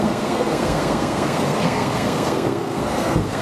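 Steady rushing din of an indoor waterpark, water running through the slides and pool noise echoing in the hall, heard from inside the slide tower.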